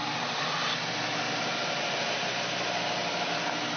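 Mini 9 dry deburring and finishing machine running, its sanding head with an 80-grit abrasive belt and its conveyor going together: a steady hum with an even hiss.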